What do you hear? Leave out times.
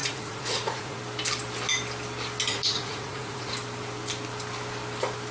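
Aquarium pump humming steadily, with many light, sharp clicks and taps scattered irregularly over it.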